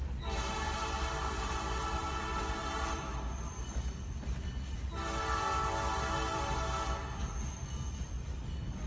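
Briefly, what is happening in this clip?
Train horn sounding long, sustained blasts.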